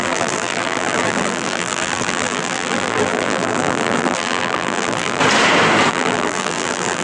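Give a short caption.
Steady, dense ice rink noise during play: skates scraping and gliding on the ice over a constant low hum, with no clear single event standing out.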